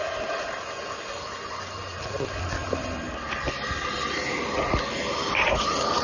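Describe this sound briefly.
Bee vacuum's motor running steadily with a constant whine while it sucks bumblebees from an underground nest tunnel into a collection bottle.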